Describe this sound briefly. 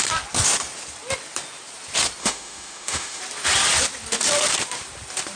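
Footsteps and rustling through dense undergrowth.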